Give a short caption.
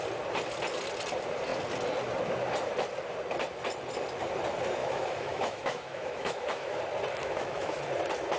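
Sóller railway's electric narrow-gauge train running along the track, heard from the open end platform of a wooden carriage: a steady rumble and rattle with the wheels clicking over the rail joints.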